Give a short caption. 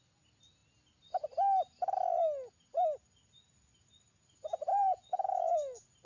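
Spotted dove cooing.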